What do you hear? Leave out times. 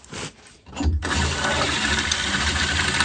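Power drill boring bolt holes through a solar panel frame.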